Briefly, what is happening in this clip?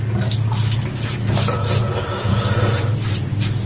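Close-miked eating sounds: wet squishing of rice and mustard curry being mixed and squeezed by hand, with chewing and lip smacks as a series of small clicks.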